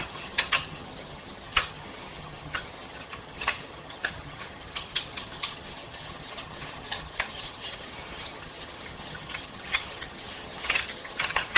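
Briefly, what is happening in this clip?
Scattered light clicks and taps of a plastic BMW timing chain guide rail and its chain being handled and worked into place on an M52 engine block.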